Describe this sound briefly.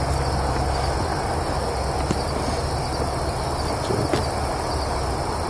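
Crickets and other night insects trilling steadily, over a low steady hum.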